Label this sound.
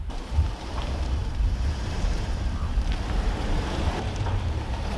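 SUV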